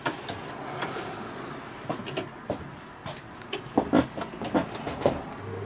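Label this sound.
sewing machine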